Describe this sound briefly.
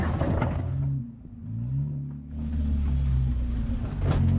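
Small petrol car engines labouring up a steep dirt climb, revving up and falling back again and again as the cars struggle for grip. Bursts of noise come from the tyres churning loose dirt.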